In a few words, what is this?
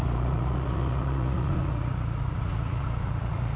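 motorcycle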